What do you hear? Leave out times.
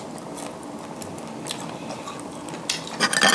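Eating sounds from crispy fried chicken wings being picked apart and bitten by hand: faint scattered clicks.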